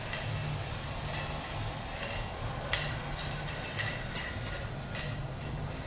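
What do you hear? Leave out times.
Small hard objects clinked and tapped together by hand: scattered light clinks with short ringing, a handful of them sharper and louder, over a low steady hum.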